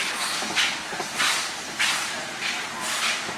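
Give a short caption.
Steam-hauled passenger train pulling out.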